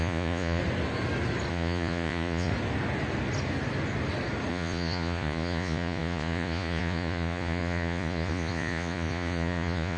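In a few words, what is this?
crow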